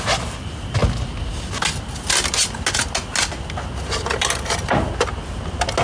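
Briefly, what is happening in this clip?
Food containers and packs being unpacked and handled.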